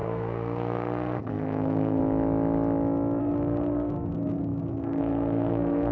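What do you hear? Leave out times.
KTM 890 Duke R parallel-twin engine under way.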